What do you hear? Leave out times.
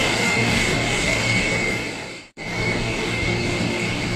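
Steady mechanical drone of parked electric commuter trains, a low hum under a high steady whine.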